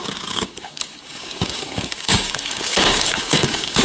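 Cardboard shipping boxes being torn open: light scratching and picking at the taped seams, then from about two seconds in a run of sharp, loud rips as the tape and flaps are pulled apart.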